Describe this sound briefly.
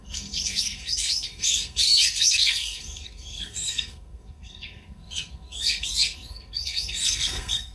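Small songbirds chirping and calling in repeated bursts of high, busy chatter with short pauses between.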